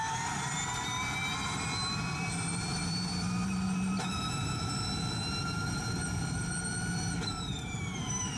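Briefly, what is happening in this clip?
Audi Sport ABT Schaeffler Gen1 Formula E car's electric drivetrain whining, heard onboard: the whine climbs in pitch as the car accelerates down the straight, holds high.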